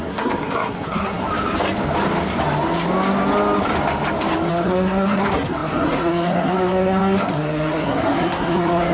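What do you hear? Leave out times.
Subaru Impreza rally car's flat-four engine, heard from inside the cabin, driven hard and shifting up through the gears: its pitch climbs in each gear and drops at each shift. Sharp clicks and knocks run throughout.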